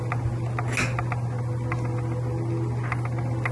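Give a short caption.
Small objects being handled: scattered light clicks and taps.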